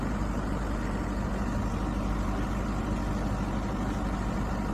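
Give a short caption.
A heavy truck engine running steadily.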